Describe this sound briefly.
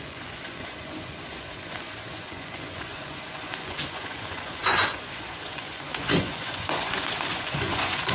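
Shredded cabbage and carrot frying in oil in a pan, a steady low sizzle.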